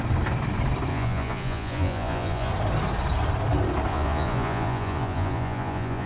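Big Thunder Mountain Railroad mine-train roller coaster climbing its second lift hill, heard from on board: a steady, loud rattling rumble of the lift chain and the train's wheels on the track.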